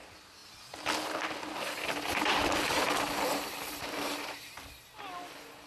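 A mountain bike passing close on a dirt trail: tyres crunching over loose dirt with clicks and rattles, and a steady buzz underneath. It swells to a peak about halfway through, then fades away.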